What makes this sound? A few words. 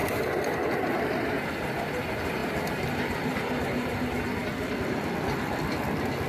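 steam locomotive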